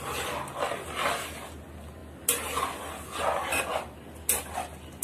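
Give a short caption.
A spoon stirring a pot of boiling dhal curry, scraping against the metal pot in about five separate strokes.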